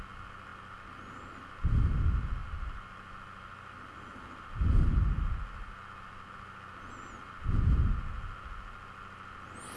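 Three soft, low puffs of breath on a close microphone, about three seconds apart, over a faint steady hum.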